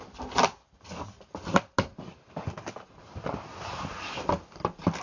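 A cardboard shipping box being cut open and handled: clicks and snips of scissors on the packing tape, with knocks and scrapes of the cardboard. A longer scraping rustle comes about three and a half seconds in as the box is lifted and its flaps opened.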